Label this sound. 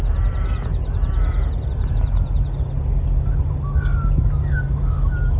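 crow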